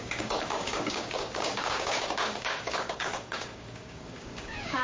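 Audience applauding for about four seconds, then dying away.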